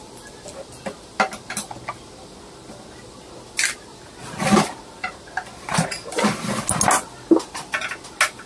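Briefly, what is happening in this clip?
Irregular small clicks, knocks and scrapes of an Ashley HMD48 power amplifier being taken apart by hand: screws and metal case parts being handled.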